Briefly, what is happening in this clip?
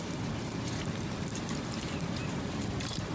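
Tea simmering in a steel pot over a charcoal grill.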